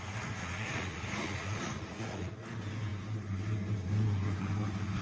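A helicopter's engines and rotor running in flight: a steady low drone, a little louder from about three and a half seconds in.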